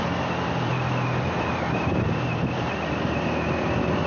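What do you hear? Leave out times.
Honda CG 125's single-cylinder four-stroke engine running steadily as the motorcycle rides along, with wind noise on the microphone.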